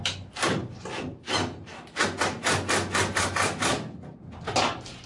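Cordless impact driver with a 9/16-inch socket driving a 3/8-inch lag screw into wood, hammering in a run of sharp clicks over its motor hum. The clicks come fastest, about five a second, in the middle.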